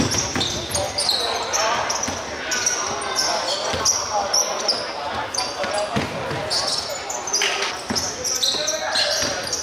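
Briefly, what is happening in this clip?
Live court sound of an indoor basketball game: the ball bouncing on the wooden floor, shoes squeaking and players' voices, echoing in a large sports hall.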